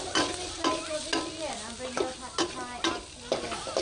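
Food stir-frying in a pan: a steady sizzle with a metal spatula scraping and knocking against the pan, in sharp strokes about every half second.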